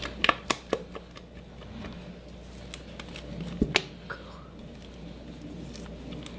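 Spatula scraping and clicking against the inside of a stainless steel mixing bowl as thick cheesecake batter is poured out of it, an irregular scatter of light clicks and scrapes.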